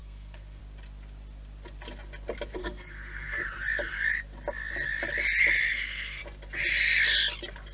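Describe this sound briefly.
Barn owls screeching as they fight.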